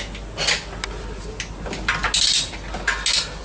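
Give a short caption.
Metal hand tools and engine parts working during an engine teardown.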